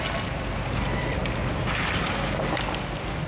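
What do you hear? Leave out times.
Youth ice hockey practice on an indoor rink: skates scraping the ice and sticks and puck clacking, with a few sharp knocks.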